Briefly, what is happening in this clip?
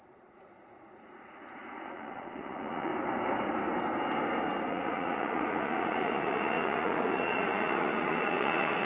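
McDonnell Douglas MD-11F trijet's engines at climb power just after takeoff.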